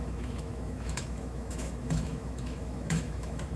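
Perforated stainless steel skimmer clicking against a stainless mesh strainer basket while young butterbur greens are stirred during blanching: a few sharp clicks about a second apart over a steady hiss.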